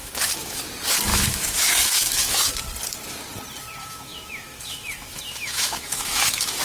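Close rustling and crinkling handling noise in bursts, loudest between a half and two and a half seconds in, then quieter, with a short run of faint high falling chirps in the middle and more rustling near the end.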